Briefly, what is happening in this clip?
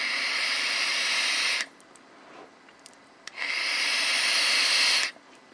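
A vaper taking a long draw on a Geek Vape Aegis Boost pod mod and blowing out the vapor: two long, even, airy hisses.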